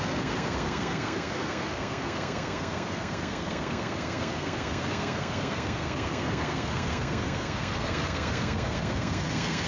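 Ocean waves breaking and washing up the shore, with wind buffeting the phone's microphone. A wave breaks louder about eight seconds in.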